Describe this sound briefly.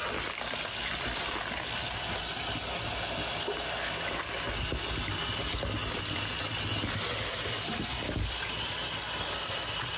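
Kitchen tap running a steady stream of water into a stainless steel sink, with plastic wrap and a foam meat tray being handled under the stream as raw chicken is unwrapped and rinsed.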